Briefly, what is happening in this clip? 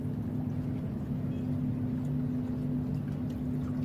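A steady low engine drone, holding one pitch, with faint scattered light clicks.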